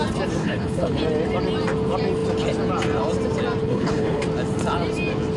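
Airbus A319 passenger cabin on the approach to landing: steady engine and airflow noise, with a steady whine coming in about one and a half seconds in, and faint passenger chatter.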